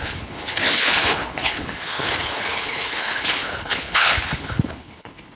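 Masking tape being pulled off the roll and pressed along a car's body panel, heard as rubbing, hissing strips of sound. The loudest pull is about a second in, then a longer hiss and a short one before it goes quiet.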